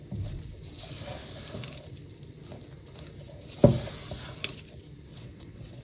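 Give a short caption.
Silicone spatula folding ground hazelnuts into whipped egg whites in a stainless steel bowl: soft repeated scraping strokes against the bowl.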